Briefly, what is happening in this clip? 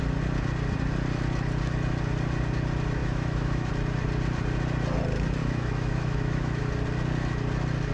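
Pressure washer running: a steady motor drone under the hiss of the high-pressure spray on the truck.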